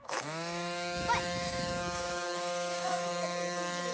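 String trimmer (weed eater) starting up suddenly about a third of a second in, its pitch dropping quickly and then holding as a steady, loud buzz.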